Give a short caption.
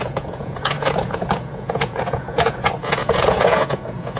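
A Big Shot die-cutting machine being cranked and its cutting plates and die being handled: a run of small clicks and plastic clacks.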